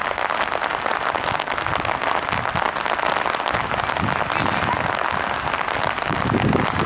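Steady rain pattering, a dense crackle of many small drops.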